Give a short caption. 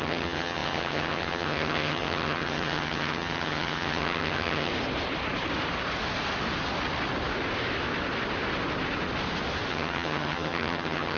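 Kawasaki Z250's parallel-twin engine running steadily at cruising speed, its note buried under heavy wind rush on the microphone.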